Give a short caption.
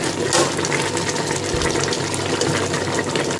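Pot of rice and chicken simmering in stock for polao, bubbling steadily while a metal spoon stirs through it. The rice is cooking until the water is absorbed.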